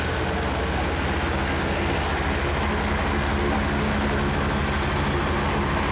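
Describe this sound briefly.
Light turbine helicopter running on the ground: a steady engine and rotor noise with a high whine.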